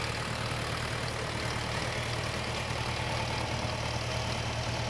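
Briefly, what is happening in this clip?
Ferguson 35 tractor engine running steadily under load as it pulls a plough through stubble.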